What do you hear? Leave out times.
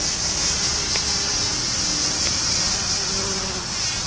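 Bumblebees buzzing on flowers, the buzz swelling and fading several times over a steady high hiss. This is the buzz of buzz pollination (sonication): bees vibrating to shake pollen out of the anthers.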